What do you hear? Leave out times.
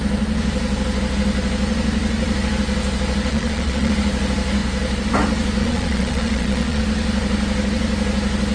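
Yamaha Ténéré 700's parallel-twin engine idling steadily as it warms up from a cold start.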